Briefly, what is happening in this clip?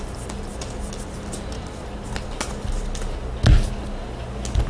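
Baseball cards handled and flipped through, with soft rustling and faint clicking of card edges.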